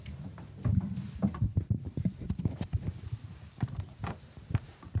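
Irregular clicks and soft knocks with low thuds, the handling noise of someone settling at a desk with microphones; the thuds are densest in the first two seconds.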